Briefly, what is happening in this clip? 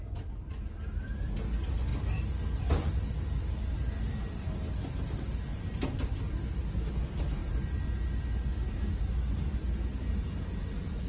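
Inside a moving CTA 5000-series rapid-transit car: a steady low rumble of the wheels and running gear on the track.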